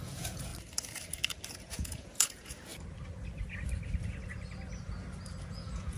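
Outdoor ambience: a low steady rumble, scattered small clicks and rustles from hands handling food, and faint bird chirps about three to five seconds in.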